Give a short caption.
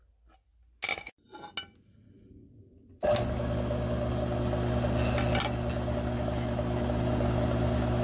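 A few clinks of tooling.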